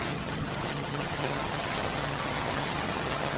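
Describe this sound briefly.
Loud, steady rain-like rushing noise with no breaks, the masking track that subliminal recordings lay over hidden affirmations.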